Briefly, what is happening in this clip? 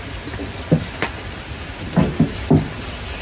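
Sliced pork belly sizzling steadily on an electric grill plate, with sharp clicks and clacks here and there from metal tongs and chopsticks against the grill and dishes.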